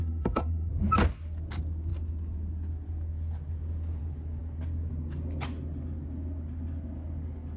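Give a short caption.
The rear door of a truck's box body being unlatched and swung open.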